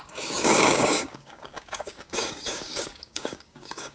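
A person slurping a mouthful of noodles in one loud, wet slurp about half a second in, followed by a run of short wet chewing and mouth clicks.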